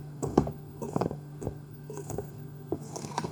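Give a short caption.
Wire whisk beating a soft banana mixture in an enamel bowl, with irregular clinks and scrapes of the wires against the bowl's side.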